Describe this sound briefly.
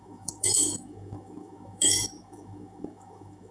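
Metal fork clinking against a white ceramic plate while scooping rice noodles: about six sharp, ringing clinks at irregular intervals over a faint steady hum.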